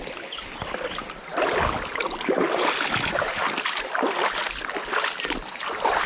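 Shallow stream water flowing, then from about one and a half seconds in, irregular splashing and rustling close to the microphone as an angler moves through the water's edge.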